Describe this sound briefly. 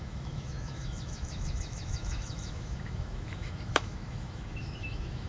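Wild songbirds singing outdoors.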